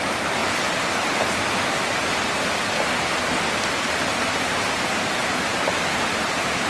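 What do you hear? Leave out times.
Heavy rain falling steadily, an even hiss with scattered single drops tapping now and then.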